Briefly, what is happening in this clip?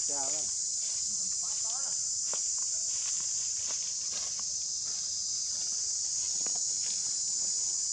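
A steady, high-pitched drone of insects in the trees, with scattered light clicks and rustles.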